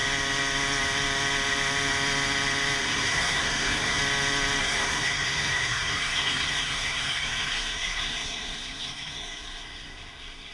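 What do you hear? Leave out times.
Ported GT5 two-stroke motorized-bicycle engine running at high, steady revs under way.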